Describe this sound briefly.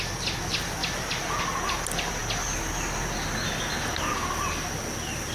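Outdoor ambience: birds calling now and then, some low coo-like calls among short higher chirps, over a steady high insect drone.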